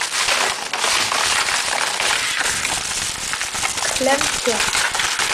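Padded mailer envelope and its packed contents crinkling and rustling as items are pulled out by hand, a continuous run of crackly rustles.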